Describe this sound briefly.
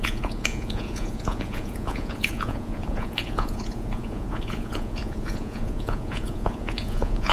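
Close-miked chewing and smacking of a person eating rice and fish curry by hand, with many short wet mouth clicks and an occasional crunch.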